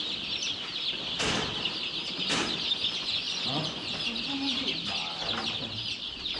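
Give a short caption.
A large flock of 8-day-old pullet chicks in cages peeping together in a dense, steady high chorus, with occasional sharp knocks among it.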